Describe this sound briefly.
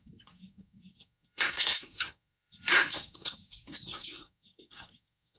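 Kitchen knife cutting carrot into strips on a plastic cutting board. The blade knocks sharply and unevenly against the board in clusters, with short pauses between them.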